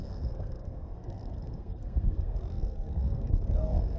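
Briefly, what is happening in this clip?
Spinning reel being worked against a large jack crevalle on a light rod, its mechanism running through the fight.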